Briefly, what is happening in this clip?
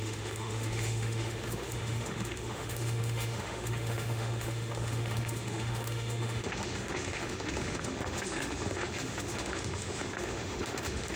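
Breaded chicken cutlets frying in hot oil in a skillet: a steady sizzle with dense crackling and popping of the oil.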